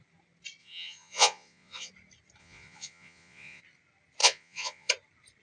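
Sparse sharp metallic clicks and taps from a motorcycle's rear wheel parts being handled by hand: one about one and a half seconds in, then three in quick succession near the end, with fainter ticks between.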